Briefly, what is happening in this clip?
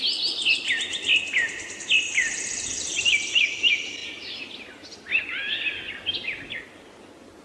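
Birds singing and chirping in busy bursts of quick high notes and trills, with a couple of brief lulls.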